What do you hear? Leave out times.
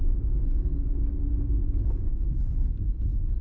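Mercury Mountaineer SUV driving, heard from inside the cabin: a steady low rumble of engine and road noise, with scattered light clicks and rattles.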